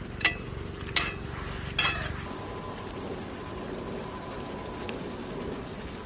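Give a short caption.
Food sizzling in a cast-iron skillet over a campfire as it is stirred.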